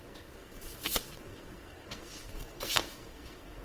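Tarot cards being drawn and laid down on a table, with two sharp snaps as two cards are set down, about a second in and near three seconds, and softer card rustles between.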